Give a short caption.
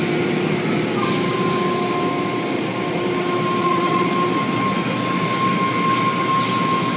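Car wash machinery running.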